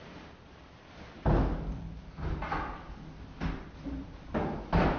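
Metal bed frame with wire-mesh panels being lowered and settled onto the bed base: a heavy thud about one and a half seconds in, then a string of lighter knocks and clunks, and another loud thud near the end.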